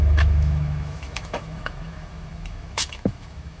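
Light, scattered clicks and taps of a paintbrush and small paint pot being handled while water is worked into a shimmer paint, after a low rumble in the first second.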